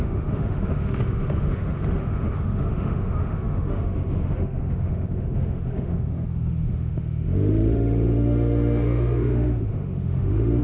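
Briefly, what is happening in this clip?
Motorcycle engine running at road speed with wind and road noise; its note swells and drops back several times as the throttle is opened and eased.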